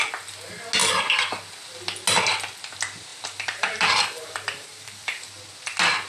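Metal spoon scraping and knocking against a ceramic-coated frying pan as it turns semolina balls in shallow oil, in irregular strokes every second or two, over a faint sizzle of the frying oil.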